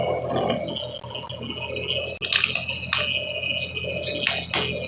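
Small motor of a craft spinner running with a faint steady whine and hum as it turns a paint-covered battery pack. A few sharp clicks come about halfway through and again near the end.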